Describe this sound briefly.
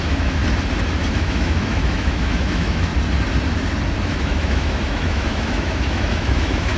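Norfolk Southern freight train's covered hopper cars rolling past on steel wheels: a steady, unbroken rumble of wheels on the rails.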